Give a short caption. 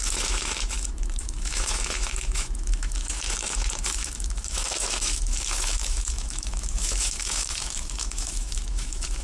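Hands working slime.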